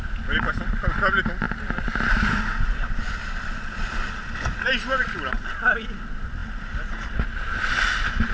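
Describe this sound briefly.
A motorboat underway at sea: a steady engine drone with water rushing past the hull and wind on the microphone, broken by a few short knocks.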